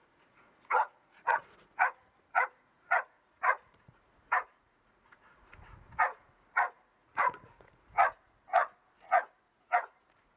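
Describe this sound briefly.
Search dog giving a bark alert.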